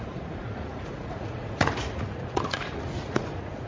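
A tennis ball being bounced on a hard court before a serve: a handful of sharp, short knocks, the loudest about two seconds in. Under them runs the steady hum of a quiet stadium crowd.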